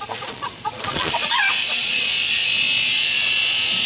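Bantam chickens clucking in short notes, with a sharp knock about a second in followed by a brief wavering squawk, over a steady high-pitched hiss.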